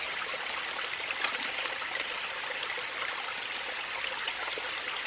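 Small mountain creek flowing: a steady rushing trickle of water, with a few faint ticks over it.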